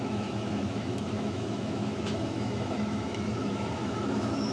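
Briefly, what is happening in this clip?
Narrow-gauge Rhaetian Railway electric train running, with a steady rumble of wheels on rail and scattered clicks.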